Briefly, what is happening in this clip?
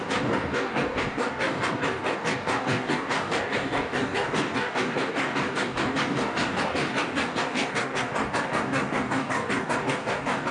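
Steam locomotive working hard, its exhaust chuffing in a fast, steady beat with a hiss of steam.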